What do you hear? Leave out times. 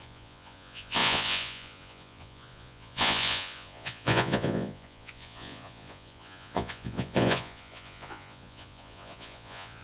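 Pneumatic 18-gauge brad nailer firing 1½-inch brads to fasten a pine spacer into a plywood frame.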